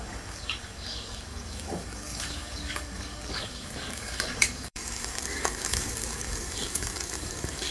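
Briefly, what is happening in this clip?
Burger patties and chicken sizzling on a charcoal grill grate: a steady hiss with scattered faint crackles.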